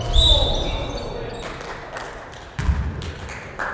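Basketball game on a wooden gym court: a brief high sneaker squeak about half a second in, then the ball bouncing on the hardwood with a thud about three seconds in and another near the end, all echoing in the gym.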